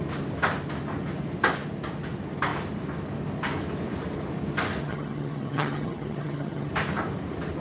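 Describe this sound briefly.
Indesit IDC8T3 8 kg condenser tumble dryer running through its drying cycle.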